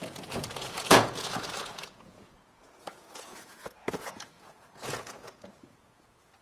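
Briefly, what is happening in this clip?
Things being stowed in a wall cabinet.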